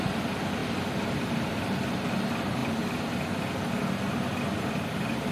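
Steady low machine hum with a faint high whine over it.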